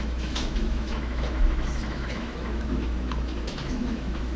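A person chewing an Oreo sandwich cookie with the mouth closed: soft, irregular crunches and mouth clicks.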